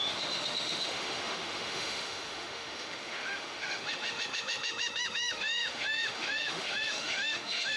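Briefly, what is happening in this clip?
Surf washing steadily along a rocky shore, with gulls calling over it: a few single rising calls.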